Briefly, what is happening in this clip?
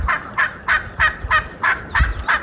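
Wild turkey calling.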